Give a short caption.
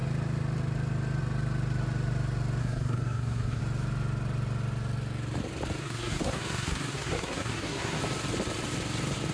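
301cc single-cylinder gasoline engine of a converted 1972 Taylor-Dunn utility cart with a CVT transmission.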